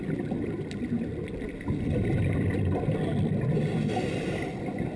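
Underwater sound heard through a dive camera's housing: a scuba diver's exhaled bubbles rumbling and gurgling, louder from about two seconds in, followed by a short hiss about four seconds in that fits a breath drawn through the regulator.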